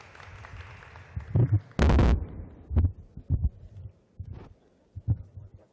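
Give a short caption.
Audience applauding briefly and dying away over heavy low thumps.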